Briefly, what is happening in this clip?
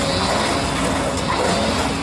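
Tracked excavator's diesel engine running under load, rising and falling in pitch as it works its hydraulics to tear out a tree stump and lift the root ball. Repeated sharp cracks and knocks come from roots snapping and the bucket striking.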